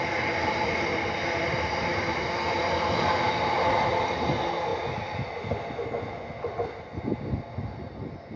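Freight train's bogie box wagons rolling past close by, a steady rumble and rattle of steel wheels on rail. About four and a half seconds in it fades as the end of the train draws away, leaving a few separate clunks from the wheels.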